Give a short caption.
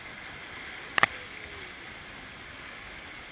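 Whitewater of a small mountain creek rushing over boulders, a steady hiss of water around a kayak, with a few sharp knocks.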